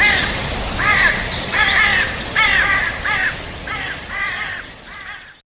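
A bird calling repeatedly, faint, in a string of about nine short calls that fade out and stop just before the end.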